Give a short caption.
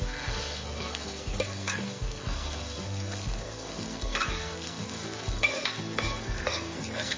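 Metal spoon stirring and scraping a sizzling tadka of fried onion, green chilli and tomato around a stainless steel kadai, with occasional clinks of spoon on steel as it is scooped out into a bowl.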